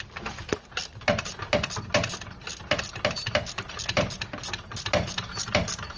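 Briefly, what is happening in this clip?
Irregular metallic clicks and clinks of a wrench and hardware on a car's rear trailing-arm pivot bolt as the nut is worked on.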